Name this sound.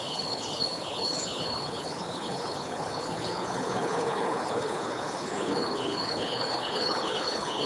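bird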